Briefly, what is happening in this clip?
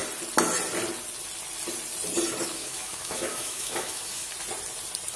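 Metal spatula stirring and scraping okra and sliced onions around a kadai while the oil sizzles.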